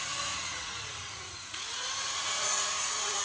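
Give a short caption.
Electric angle grinder cutting a fibreglass body-kit side skirt: a steady high whine over a dense grinding hiss.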